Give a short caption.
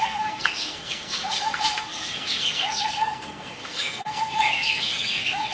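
Forest birds calling.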